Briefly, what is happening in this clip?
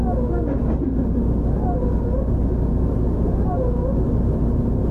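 Onboard running sound of a JR Shikoku 7000 series electric train at a steady speed: a continuous rumble of wheels on rail with a steady hum.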